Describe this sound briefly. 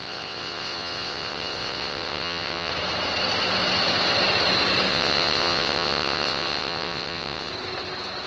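Two D10H diesel locomotives with Caterpillar engines running past close by, one after the other.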